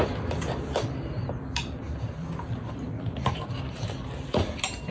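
About five sharp, unevenly spaced clicks and taps of a flathead screwdriver working the bead of a solid rubber tire into an electric scooter wheel rim, the loudest near the end.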